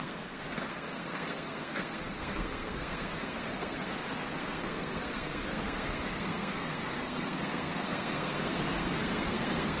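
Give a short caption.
Rushing river rapids: a steady rush of white water that grows louder.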